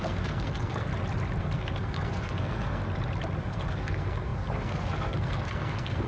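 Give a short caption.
Steady low rumble of a ship's engine running over the water, with a faint steady hum above it, and small irregular splashes of water lapping.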